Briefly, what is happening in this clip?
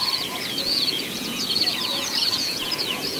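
A dense chorus of many songbirds singing and chirping throughout.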